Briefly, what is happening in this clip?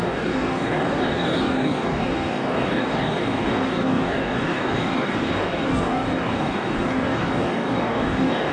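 Taiwan Railway passenger train at the platform: a steady mechanical hum and rumble holding a few low steady tones.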